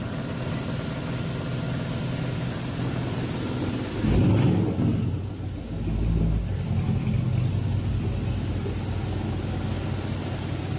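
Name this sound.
car engine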